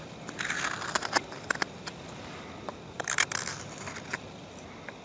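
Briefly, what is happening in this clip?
A freshly sharpened Frost (Mora) 162 hook knife carving shavings out of the hollow of a wooden block.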